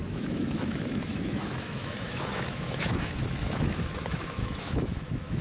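Wind buffeting the microphone in a steady low rumble, with a few brief crunches of footsteps in snow.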